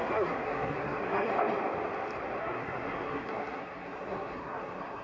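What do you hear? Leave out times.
Nishitetsu electric commuter train running on the tracks at the station.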